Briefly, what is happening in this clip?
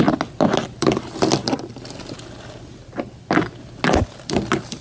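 Light taps and thuds on a wooden floor in short, irregular runs: plastic toy horse figures hopped along the floorboards like trotting hooves.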